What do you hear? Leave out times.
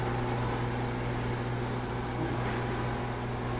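Steady low mechanical hum with a hiss, from an appliance or air-handling unit running.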